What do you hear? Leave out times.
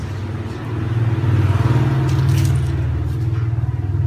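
Sharp plastic clicks and rattles as a Panda 820 W hammer drill is handled and its controls are worked.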